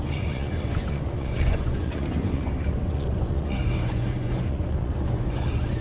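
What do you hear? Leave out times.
A spinning reel, a Shimano Sustain 3000HG, being cranked in short spells against a hooked fish. Under it are steady wind and water washing against the rocks, and a low, even motor drone.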